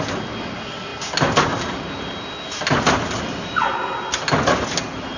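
Mechanical C-frame power press punching steel strip fed by a servo press feeder: a loud clanking stroke about every one and a half seconds, four in all, with a short whine just before the last.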